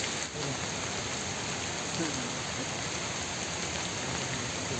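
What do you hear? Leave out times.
Rain falling steadily, an even hiss with no breaks.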